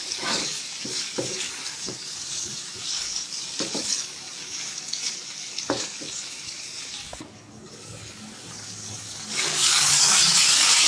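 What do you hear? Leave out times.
Eel and potato pieces frying in oil and masala in a kadai, sizzling steadily while a spatula stirs them, knocking and scraping against the pan many times.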